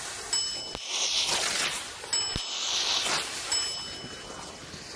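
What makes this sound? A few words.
e-match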